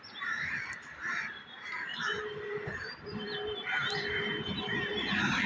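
Birds calling repeatedly in short bursts, with a low steady tone sounding three times in the middle. Near the end the rumble of an approaching EMU local train swells.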